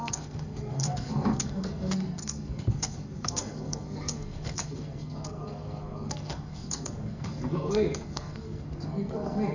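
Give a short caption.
Poker chips clicking as players finger and shuffle their chip stacks.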